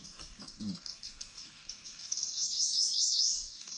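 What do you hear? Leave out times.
A songbird singing.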